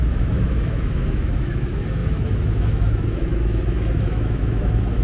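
Street traffic: a passing motor vehicle's low engine rumble, loudest at the start and fading away over steady traffic noise.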